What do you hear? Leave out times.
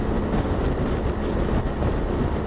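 Strong wind noise rushing over the microphone at motorway speed, with the steady drone of a BMW R1250GS Adventure's boxer-twin engine beneath it.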